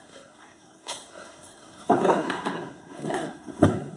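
A deck of tarot cards handled and laid out on a wooden tabletop: a tap about a second in, a longer papery rustle around the middle, and a couple of sharper taps near the end.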